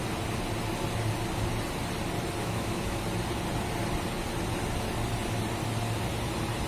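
Refrigerated chiller's compressor and condenser fan running steadily: an even low hum with a rush of air, the unit still cooling down toward its 4-degree cut-out temperature.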